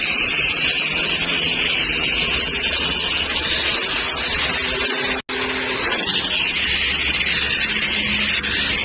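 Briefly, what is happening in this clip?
Electric orbital sander running steadily as its pad sands a travertine wall surface: a continuous high hiss.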